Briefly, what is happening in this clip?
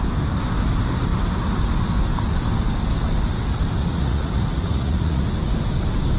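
Steady city street ambience: a constant traffic rumble with wind buffeting the microphone.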